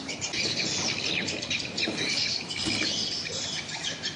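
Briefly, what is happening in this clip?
Birds chirping continuously in many short, quick calls, with a few soft knocks and rustles of a caught fish being handled.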